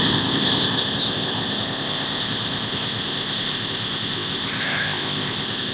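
Steady, high insect drone with thin, high chirps that rise and fall in pitch, several in the first three seconds and a few more around five seconds in.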